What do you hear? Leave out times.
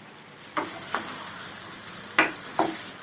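Wooden spatula stirring and scraping boiled chana dal and bottle gourd through the sizzling masala in a nonstick wok, mixing the dal into the tadka. A steady frying hiss runs under about six sharp scrapes and knocks of the spatula on the pan.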